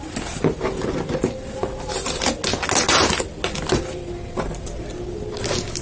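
Cardboard parcel being opened: scattered knocks and scrapes on the box and packing tape being cut with scissors and torn, with the loudest rasp about two and a half seconds in.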